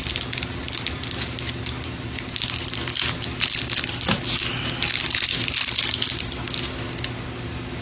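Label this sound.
plastic packaging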